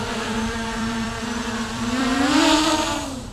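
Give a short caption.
Armattan CNC 258 quadcopter's four brushless motors and propellers buzzing in flight, the pitch rising and falling constantly as the throttle changes.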